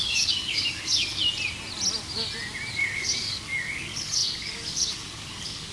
Dennevy, France - French rural landscape
What is the typical sound of a french rural landcape ? Immediatly, I think about a small Burgundy village. It's probably an Épinal print, but no matter. Beyond the stereotype, for me it's above all sparrows, Eurasian collared doves and if summer, a lot of Common Swifts shouting in the sky. Also, it's distant bells, old mobylettes and cycles bells. As countryside, it's often very nag, I let the 4 minutes of mower at the beginning. At the end of the recording, a boat called Adrienne is passing by on the Burgundy canal. The bridge is very small for the boat, thus craft is going extremely slowly.
16 June